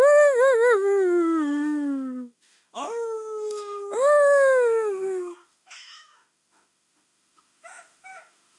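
Alaskan Malamute howling: a long howl that wavers at first and then slides down in pitch, then more howls in which two voices overlap about three and a half seconds in. A few short, faint whimpers follow near the end.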